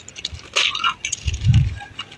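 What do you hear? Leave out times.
Scattered light clicks and knocks of a paintbrush being dipped and worked in a metal paint tin, with a few dull low thumps in between.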